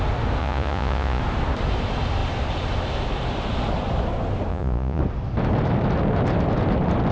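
Wind rushing over a car-mounted camera's microphone, mixed with the road and tyre noise of a car driving on a wet road. The noise dips briefly about five seconds in, then resumes at the same level.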